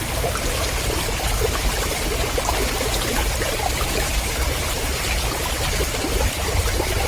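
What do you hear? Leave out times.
Steady trickle of running water.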